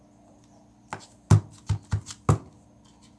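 A quick run of about five sharp knocks a little over half a second in, as a plastic glue bottle and craft pieces are handled and set down on a wooden floor, followed by a few faint ticks.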